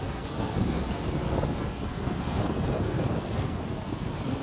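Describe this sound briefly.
Wind buffeting the action camera's microphone while kiteboarding at speed, over the rush of the board cutting through choppy water, with a few brief splashes.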